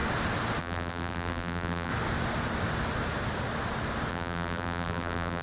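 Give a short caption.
Steady rush of wind over the microphone of a camera mounted on a small aircraft in flight, with a faint steady hum underneath.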